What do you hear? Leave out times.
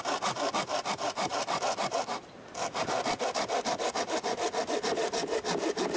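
Small folding hand saw cutting through a firewood log in quick back-and-forth strokes.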